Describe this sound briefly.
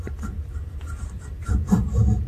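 CV axle's splined stub shaft being worked into a steering knuckle against a plastic hub stand-in.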